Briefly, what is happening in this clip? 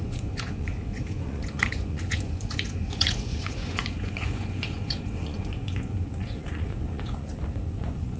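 A small dog eating a soft mash of flaked salmon from a plate: steady chewing and biting with many small, quick clicks throughout, over a low steady hum.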